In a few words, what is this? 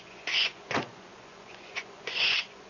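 sandpaper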